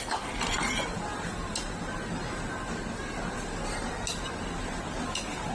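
Occasional sharp clinks of dishes and cutlery over steady background room noise, stopping abruptly near the end.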